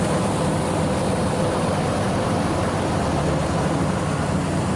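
Rice combine harvester's engine running steadily at close range, a constant low hum under a dense mechanical noise.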